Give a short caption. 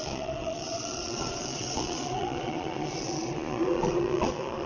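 Fukushima Kotsu Iizaka Line 1000 series electric train pulling out of the station: the motor whine rises in pitch as it picks up speed over the rumble of the wheels.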